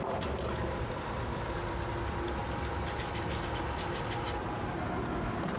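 Steady background noise with a low rumble and a few faint clicks.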